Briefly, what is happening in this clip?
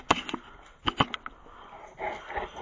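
A few sharp clicks and knocks of handling.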